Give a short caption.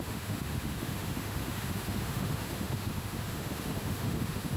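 Tour boat underway on a river: a steady rush of motor, water and wind on the microphone.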